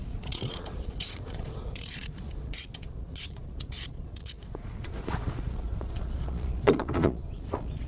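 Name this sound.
ratchet wrench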